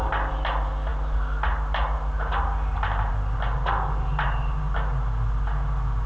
Kareela, NSW, Australia - Very tall light post at the edge of Kareela oval, near my house
What you can hear is the wires inside the pole banging around, as well as the sounds of the wind and a slight electric hum.
Two JRF contact microphones (c-series) into a Tascam DR-680.
Kirrawee NSW, Australia, 6 September 2014